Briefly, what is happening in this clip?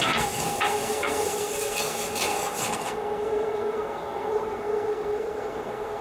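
Motorised floor-rising 120-inch ALR projector screen running on its electric motor, a steady hum as the screen rises out of its case.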